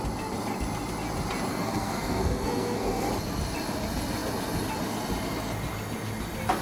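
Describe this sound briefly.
Steady rumble of a gas camp stove's burners.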